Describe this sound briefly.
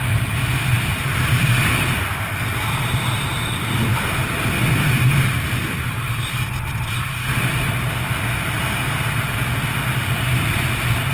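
Wind rushing over a helmet-mounted camera's microphone during a parachute descent under an open canopy: a steady rush with a low rumble that swells slightly a few times.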